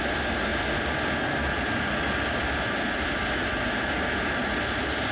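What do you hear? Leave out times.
Boeing 747SP's four Pratt & Whitney JT9D turbofans running at taxi power: a loud, steady jet roar with high whining tones.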